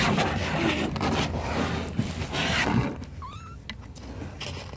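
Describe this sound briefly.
Kittens scuffling and brushing against a phone on a carpeted floor.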